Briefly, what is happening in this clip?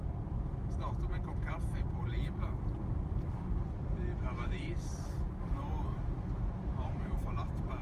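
Road noise inside a moving vehicle's cabin at highway speed: a steady low rumble of engine and tyres, with indistinct voices over it.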